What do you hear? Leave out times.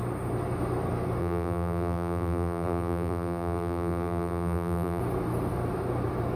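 Steady low hum with a hiss of background noise, unchanging throughout, with no distinct knocks or clicks.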